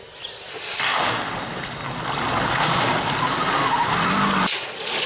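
Radio-controlled scale crawler truck driving through wet mud, leaves and shallow water, its tires churning and throwing up spray. The noise starts abruptly about half a second in.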